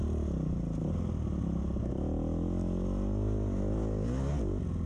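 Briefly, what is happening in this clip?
2012 KTM 250 XC-F's freshly rebuilt single-cylinder four-stroke engine being ridden, revving up and easing off again and again as the rider works the throttle.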